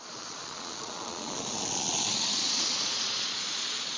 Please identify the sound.
Sound effects > Vehicles
tampere car28
vehicle, automobile, car